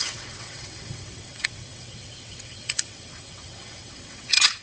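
Taurus PT-92AF pistol being handled: a few light clicks, then a sharp double metallic clack near the end as the slide is worked, while the shooter checks whether a round has been chambered.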